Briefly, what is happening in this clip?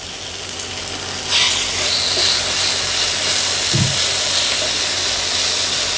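Diced carrots and green capsicum sizzling in oil in a nonstick frying pan with fried onion and tomato, stirred with a wooden spatula.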